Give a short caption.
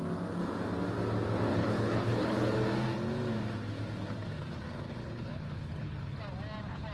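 Street stock race cars' engines running in a pack around a dirt oval.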